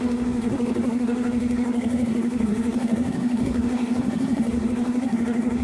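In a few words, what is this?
boat engine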